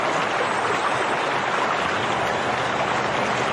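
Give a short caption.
Steady flowing and splashing water, a small waterfall running into a pool.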